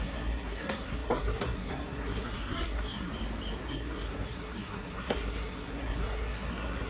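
A hand tool clicking and tapping against the copper pipe fittings under a split air conditioner's indoor unit: a few sharp metallic clicks, four in the first two seconds and one more about five seconds in, over a steady low hum.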